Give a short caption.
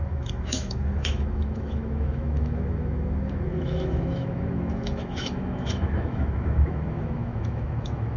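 Scattered small clicks and taps from hands handling a cardboard envelope, lace trim and a glue bottle on a cutting mat, over a faint steady low hum.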